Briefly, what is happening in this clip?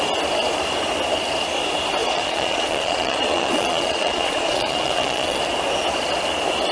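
Evening chorus of insects and frogs: a steady high insect trill with a regularly repeated chirping above it, over a constant low wash of noise.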